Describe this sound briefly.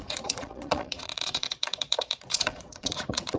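Quick, irregular sharp clicks and taps of small plastic parts being handled: a Mega Construx minifigure and its accessories.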